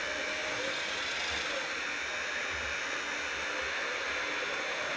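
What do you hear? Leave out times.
Hydraulic pump of an RC Mercedes-Benz Arocs tipper truck whining as it raises the loaded tipper bed.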